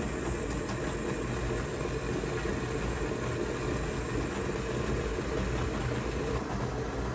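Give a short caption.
An Electrolux semi-commercial undercounter dishwasher starting its cycle.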